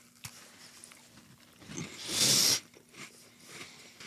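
Two people biting into and chewing cumin biscuits close to their microphones, mostly quiet with faint small clicks. About two and a half seconds in there is one louder burst of hissing noise, half a second long.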